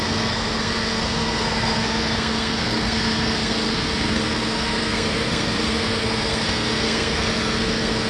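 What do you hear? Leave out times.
A steady machine hum with a constant low drone and an even hiss behind it, unchanging throughout.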